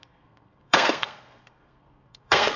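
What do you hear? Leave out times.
About seventeen 9mm pistol shots from a Glock 19 Gen 4 fitted with a Radian Ramjet + Afterburner compensator.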